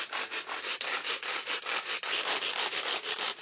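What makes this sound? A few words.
grater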